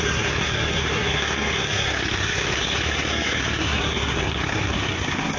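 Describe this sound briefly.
Distant diesel tractor engine running steadily under load as it churns a flooded paddy field with a rear implement.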